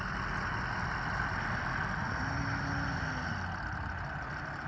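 2003 Ford F-550 bucket truck's diesel engine running steadily while the Versalift boom is being operated. A faint hum rises and falls in pitch in the middle.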